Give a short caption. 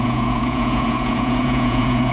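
Spec Racer Ford race car engine running hard and steady at speed, its pitch shifting only slightly, with a constant rush of wind and road noise.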